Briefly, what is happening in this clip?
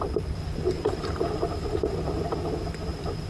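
Steady low wind and water noise around a plastic fishing kayak, broken by about four sharp knocks spread through, as a grouper is played on rod and reel.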